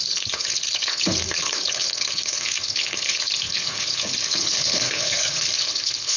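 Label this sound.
frying onions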